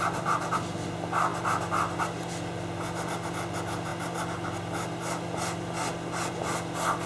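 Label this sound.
pastel pencil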